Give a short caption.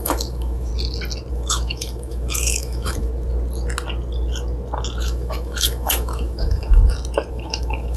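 A person chewing mouthfuls of cheese pizza close to the microphone, with many small wet mouth clicks over a steady low hum.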